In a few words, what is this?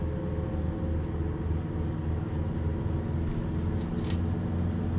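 boat engine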